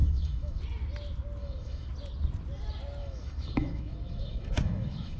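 Wolf whimpering in a run of short, high rise-and-fall whines, a few a second. Two sharp knocks come in the second half.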